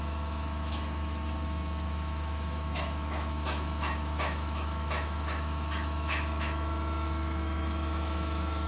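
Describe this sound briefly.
Electric motor and hydraulic power pack of a tunnelling drill jumbo running with a steady hum, the boom not drilling.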